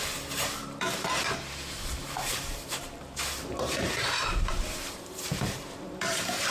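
A utensil scraping and clinking against a pot in a string of irregular strokes, as in stirring.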